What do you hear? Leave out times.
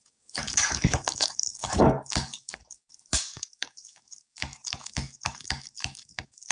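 A toddler eating: irregular clicks and scrapes of a spoon against a ceramic bowl, mixed with close chewing and mouth noises.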